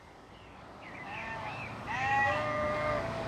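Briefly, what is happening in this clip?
Several sheep bleating.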